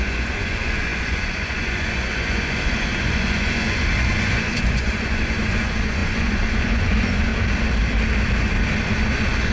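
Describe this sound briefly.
Motorbike engine idling at a standstill.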